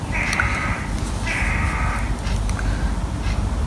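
A bird's harsh, drawn-out caws: two in a row, about a second apart, over a steady low background rumble.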